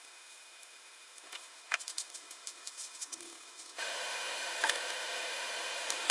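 Scattered light clicks and rustles as pieces of codfish are pressed into breadcrumbs. Then, about three and a half seconds in, a steady sizzle of hot oil in a frying pan starts suddenly, with a few sharp pops.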